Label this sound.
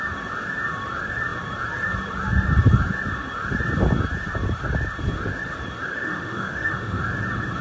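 siren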